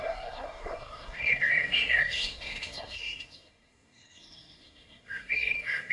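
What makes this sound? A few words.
bird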